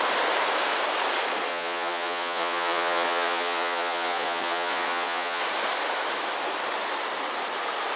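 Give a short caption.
Small waves breaking and washing onto a sandy beach.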